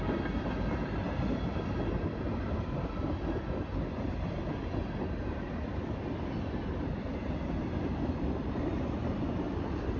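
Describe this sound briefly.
Freight train of tank cars rolling past close by: a steady rumble of wheels on rail with the clickety-clack of rail joints.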